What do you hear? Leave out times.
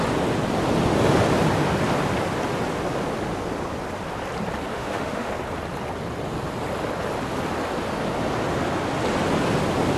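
Artificial waves in a wave pool churning and breaking.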